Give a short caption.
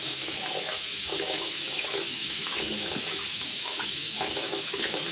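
Bathroom sink faucet running a thin, steady stream of water into the basin, with a few short knocks.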